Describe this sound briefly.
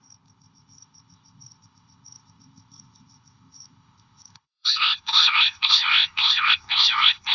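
Bush quail calling.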